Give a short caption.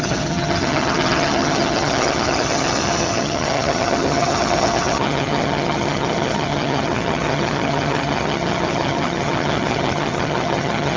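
Truck engine running steadily as the rig hauls a heavy sailboat on its trailer.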